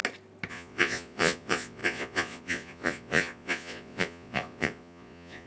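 A run of sharp, light taps, about three to four a second, as a plastic container is knocked and scraped by hand to empty grated potato mixture into a frying pan; the taps stop about four and a half seconds in.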